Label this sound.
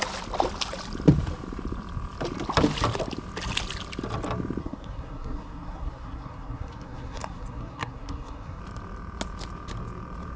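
fish splashing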